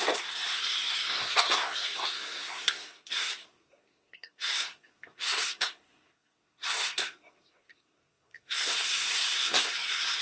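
Small remote-control stunt car's electric motors whirring in bursts as it is driven, spinning and tumbling on a woven rug. A long run at the start, three short blips in the middle, and another long run later, with quiet gaps between.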